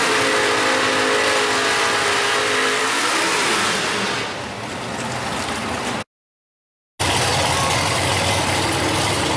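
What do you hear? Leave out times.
Drag cars' V8 engines at full throttle, revving at the starting line and launching down the strip. The engine note climbs and drops again and again as the cars pull away.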